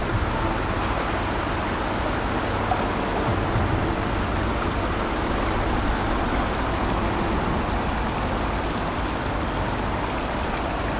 castrop-rauxel-henrichenburg - schiff auf dem rhein-herne-kanal
schiff auf dem rhein-herne-kanal
Castrop-Rauxel, Germany, December 2009